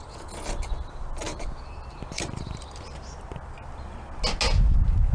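Scissors snipping through thin fabric, a few separate short snips, then a loud low rumble for the last second or so.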